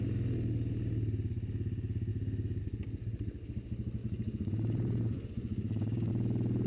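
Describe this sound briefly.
2004 Honda Recon 250 ATV's single-cylinder four-stroke engine running under throttle while being ridden over a dirt trail.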